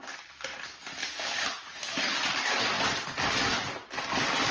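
White packing wrap crinkling and rustling as a bottle is unwrapped by hand, in several rough swells that grow louder after the first second.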